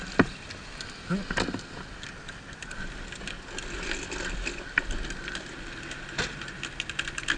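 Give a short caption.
Bicycle rattling over rough ground.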